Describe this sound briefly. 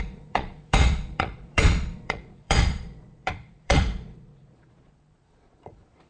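A hammer striking a large socket to drive a new pinion seal into a rear differential housing. The blows are sharp and metallic, each with a short ring, coming in a quick run of about ten.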